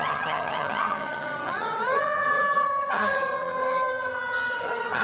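Fire engine siren sounding as the trucks pass. Its pitch slides slowly down, is driven sharply back up about one and a half seconds in, then slides slowly down again. A few short, sharp sounds cut across it.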